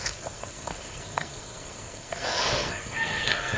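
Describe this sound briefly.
Berkshire sow growling.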